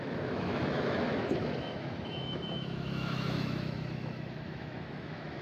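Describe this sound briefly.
Road traffic passing on a highway: three vehicles go by, each a rush of engine and tyre noise that swells and fades.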